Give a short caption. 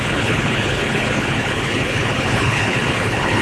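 Tata Hitachi excavator working with its hydraulic rock breaker against rock.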